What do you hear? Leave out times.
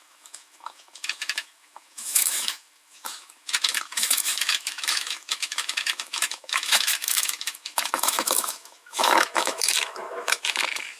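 Hands handling a circuit board, through-hole LEDs and adhesive tape: scattered bursts of rustling and sharp small clicks.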